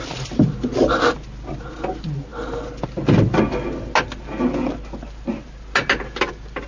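Irregular clicks, knocks and rustling from a Grob Astir glider's cockpit as the control stick and levers are worked during pre-flight checks.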